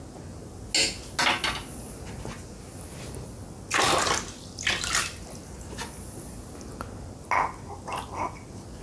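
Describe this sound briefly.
Scattered clinks and knocks of small ceramic cups holding water, and a plastic pocket pH/TDS meter, being handled and set down on a tray. About a dozen short separate sounds.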